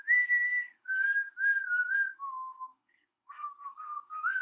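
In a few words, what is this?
whistling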